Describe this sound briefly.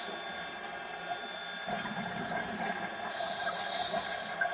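Scuba diver's regulator breathing underwater.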